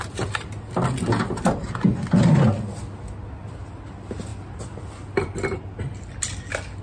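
Scattered light clicks and knocks, with a louder rustling clatter about one to two seconds in.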